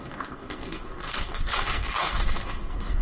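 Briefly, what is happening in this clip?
Hands flipping through a stack of Cryptozoic trading cards.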